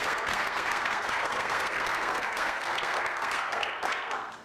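Small audience applauding with hand claps, dying away about four seconds in.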